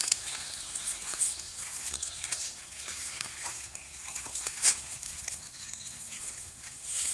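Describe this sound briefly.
Dogs wading through a shallow rain puddle, water sloshing, splashing and trickling around their legs in irregular bursts. Short high bird chirps come through now and then.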